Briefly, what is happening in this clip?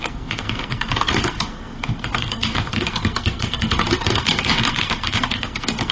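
Fast touch typing on a Cherry G80-11900 mechanical keyboard with vintage Cherry MX Black linear switches and GMK keycaps: a dense, continuous clatter of keystrokes, broken by a few brief pauses.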